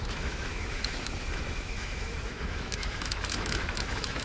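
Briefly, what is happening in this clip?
Wind noise on the microphone as a mountain bike rolls quickly down a dirt singletrack, with tyre noise on the dirt and clusters of rattles and clicks from the bike over rough patches.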